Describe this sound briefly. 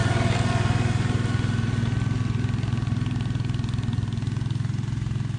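Cub Cadet 125 garden tractor's single-cylinder Kohler engine being started on the key with the choke on.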